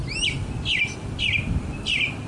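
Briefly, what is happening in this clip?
Songbirds chirping.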